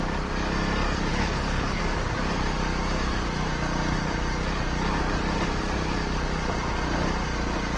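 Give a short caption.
Honda CRF250's single-cylinder four-stroke engine running steadily while the motorcycle is ridden.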